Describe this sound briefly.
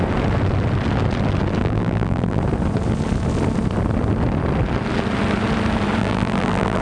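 Small aircraft's motors humming steadily, shifting a little in pitch now and then, under heavy wind noise on the onboard microphone.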